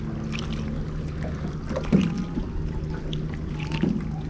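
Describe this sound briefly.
Small clicks and taps of a hook being worked out of a small smallmouth bass's mouth by hand, over a steady low drone.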